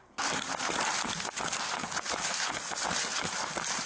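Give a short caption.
A burning barn.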